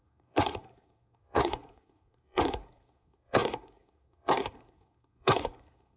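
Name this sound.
pistol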